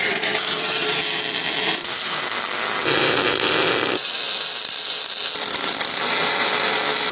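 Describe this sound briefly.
A sheet of expanded-metal grate clattering and knocking as it is set into a steel frame.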